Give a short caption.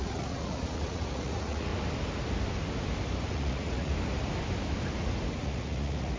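Niagara's Horseshoe Falls: the steady, dense rush of a huge volume of falling water, heaviest in the low end, with no break.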